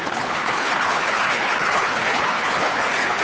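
Applause from members of parliament in the chamber. It starts suddenly and holds steady.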